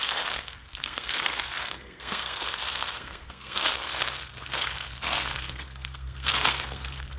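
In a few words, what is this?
footsteps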